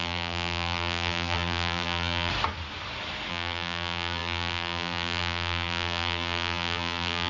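Raw chicken pieces beginning to fry in oil in a karahi, a steady sizzle while they are stirred. The sizzle drops a little about two and a half seconds in, and near the end a few short, sharper knocks of the stirring spoon against the pan stand out.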